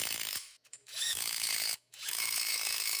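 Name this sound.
impact driver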